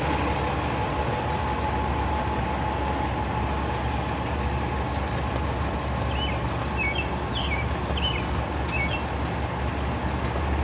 Ave Tunnel, New York, NY, USA - A bird singing in the United Nations front garden.
A bird is singing on top of a tree in the United Nations Headquarters front garden amidst the sound of traffic.
United States